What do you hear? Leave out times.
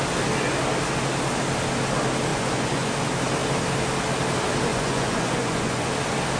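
Gas-fired glory hole (glass reheating furnace) running: a steady rushing noise of burner and combustion blower with a low hum under it.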